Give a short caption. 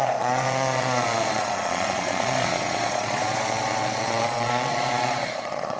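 Two-stroke chainsaw run hard at high revs, cutting a coconut palm trunk.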